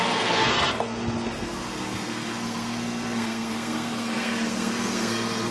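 iRobot Roomba robot vacuum running across a tile floor: a steady motor and suction-fan hum with a hiss. The hiss drops a little about half a second in.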